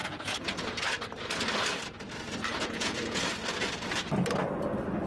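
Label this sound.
gun handling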